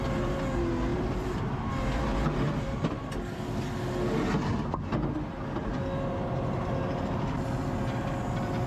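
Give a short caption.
ASV RT-40 compact track loader's diesel engine and hydraulics running steadily under load, heard from inside the open cab, while the bucket scoops broken concrete and the machine carries it to a dumpster.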